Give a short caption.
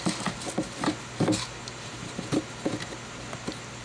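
Small stones clicking and knocking as they are handled and set in place in a terrarium.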